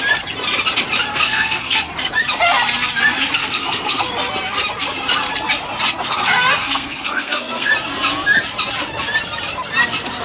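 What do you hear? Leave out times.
A large flock of chickens clucking and squawking continuously, many overlapping calls.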